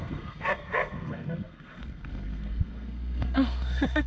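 A dog barks twice in quick succession about a second in. Then, from about halfway, a car engine idles with a steady low hum, heard from inside the cabin.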